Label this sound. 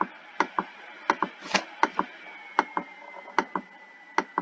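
computer mouse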